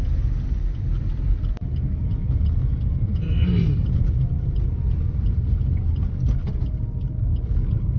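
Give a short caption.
Steady low rumble of a car driving, heard from inside the cabin.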